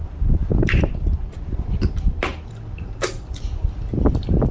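Close-up mouth sounds of someone eating sauce-covered shrimp: several sharp, wet lip smacks and chewing clicks spaced irregularly, roughly one a second.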